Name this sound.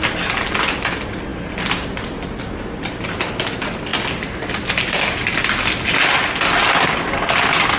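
plastic bag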